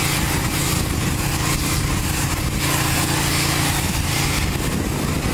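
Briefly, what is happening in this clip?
Pressure washer spraying a truck's wheels and undercarriage: a steady hiss of high-pressure water that swells and fades as the wand moves, over the even hum of the washer's motor and pump.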